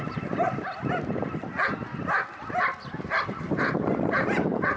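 A dog barking repeatedly, about two barks a second, over a steady murmur of crowd noise.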